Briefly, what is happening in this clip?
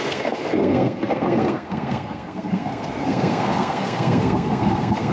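Heavy rain pouring steadily, a dense even hiss.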